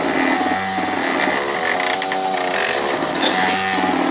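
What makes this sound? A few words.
3D printer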